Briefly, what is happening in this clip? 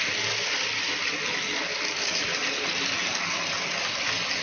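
N gauge model train running on the track.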